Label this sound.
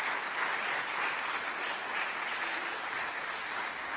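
applause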